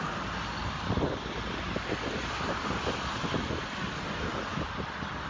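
Truck engine running steadily under motorway traffic noise, with wind gusting on the microphone through the middle seconds.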